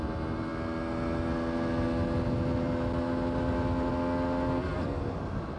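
The 2021 Aprilia SX125 supermoto's single-cylinder four-stroke engine running under way at a steady speed. Its note holds one pitch for about five seconds, then drops away near the end, over wind rumble on the microphone. The bike is new and is being ridden gently.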